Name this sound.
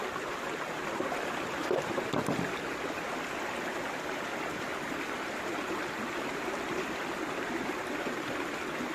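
stream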